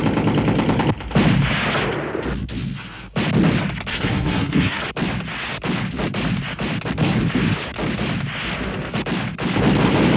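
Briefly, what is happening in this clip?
Heavy gunfire: a machine gun and rifles firing continuously in dense volleys, with a couple of brief lulls.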